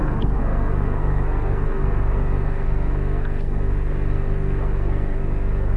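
Steady low mechanical rumble with a constant hum in it, and a few faint short high ticks scattered through.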